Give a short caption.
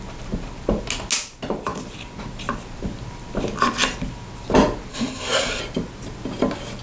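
Small neodymium magnets being pushed and slid with a wooden dowel between square steel bars: scattered metallic clicks, taps and scrapes, with a few sharper clicks as magnets snap against the steel.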